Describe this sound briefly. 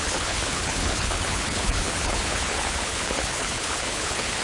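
Steady rain falling.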